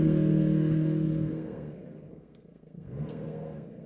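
Small engine of yard-work equipment running steadily, fading away about halfway through, then coming back briefly near the end with a rise and fall in pitch.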